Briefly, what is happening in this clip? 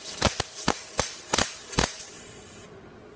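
MIG welding arc on scrap steel.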